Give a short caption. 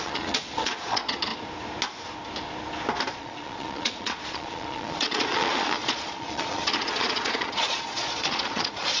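Bakery work sounds: frequent sharp metal clinks and knocks from baking trays, cake molds and the deck oven being handled, over a steady machinery hum.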